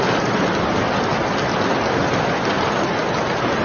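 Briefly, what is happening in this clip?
Steady rain.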